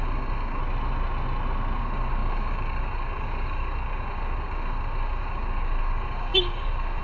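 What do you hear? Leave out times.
Motorcycle riding along a road: steady engine and road noise throughout.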